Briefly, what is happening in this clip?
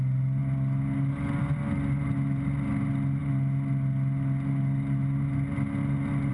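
Stand-up jet ski engine running at a steady cruising speed under way, its drone shifting a little in pitch now and then, over a rush of water and spray.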